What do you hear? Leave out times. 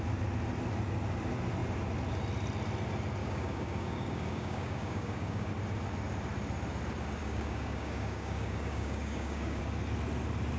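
State Railway of Thailand diesel locomotive D.4518 running with local train 448: a steady low engine note with an even rumble of the train.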